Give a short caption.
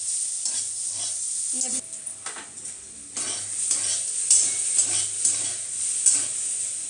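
A steel ladle scraping and knocking in a wok and clinking on a steel plate as food is served, over a steady sizzle from the pan on the flame. Some of the clinks ring briefly.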